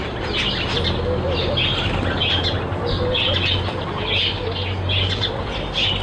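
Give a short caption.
Small garden birds (weavers, sparrows and bulbuls) chirping busily around a feeder, a steady stream of short high chirps, with wings fluttering as they land and take off.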